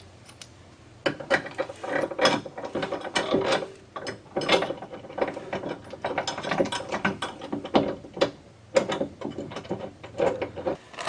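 Rapid, irregular metallic clicking and knocking as a bolt is worked through a truck running board's steel mounting bracket and the nerf bar's end is fitted against it. It starts about half a second in.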